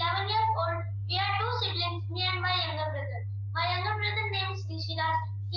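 A child's voice coming through a video call, in stretches with short pauses, over a steady low hum.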